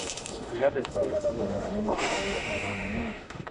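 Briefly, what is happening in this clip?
A baitcasting reel being cast.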